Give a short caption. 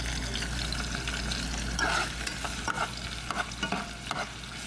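Sliced onion and green bell pepper frying in oil in a small saucepan, sizzling steadily, while a metal spoon stirs them and clicks and scrapes against the pan many times.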